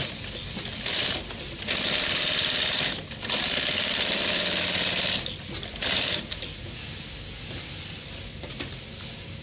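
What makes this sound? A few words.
sewing machine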